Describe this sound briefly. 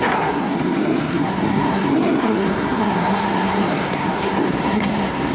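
Komatsu PC200 crawler excavator digging: its diesel engine and hydraulics run continuously, the note swelling and easing as the arm works.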